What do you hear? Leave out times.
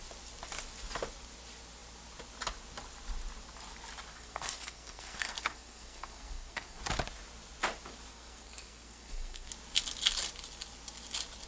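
Packaging of a trading-card hobby box being opened and its foil packs handled: a string of short, quiet tearing and crinkling sounds of wrapper and cardboard.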